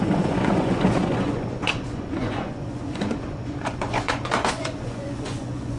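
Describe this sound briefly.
Sharp clicks and knocks.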